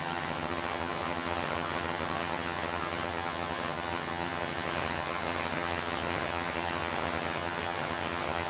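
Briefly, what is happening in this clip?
Heavy rain pouring onto flooded paving, a dense, steady hiss of a downpour.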